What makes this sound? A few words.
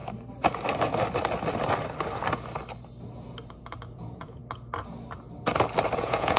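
snack bag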